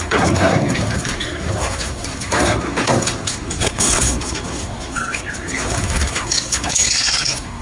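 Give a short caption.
A flock of budgerigars chirping and chattering in short scattered calls, with wings fluttering now and then.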